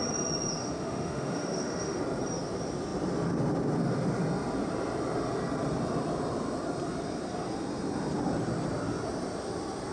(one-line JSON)
{"title": "Vila Santos, São Paulo - State of São Paulo, Brazil - Howler Monkeys and Cicadas", "date": "2016-12-02 13:36:00", "description": "Howler monkeys at distance and cicadas.", "latitude": "-23.45", "longitude": "-46.64", "altitude": "844", "timezone": "GMT+1"}